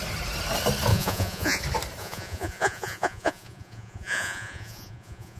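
Toy remote-control truck's small electric motor running as it drives across a wooden deck, followed by a quick cluster of short sharp clicks about two and a half seconds in and a brief burst of noise a little later.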